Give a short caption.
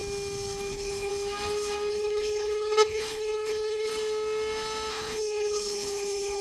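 Canister vacuum cleaner running steadily, a high motor whine over rushing air, as its hose nozzle is worked through a spaniel's coat.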